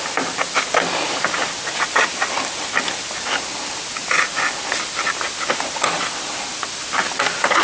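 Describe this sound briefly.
Irregular small clicks and taps of plastic air-deflector push-pin fasteners being pried out with a screwdriver. A few sharper clicks stand out.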